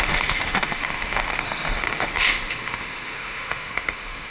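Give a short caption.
Wind and riding noise on a GoPro camera's microphone as a Mongoose mountain bike is ridden along a street.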